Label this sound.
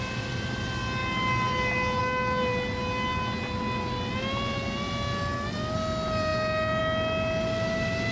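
RC airplane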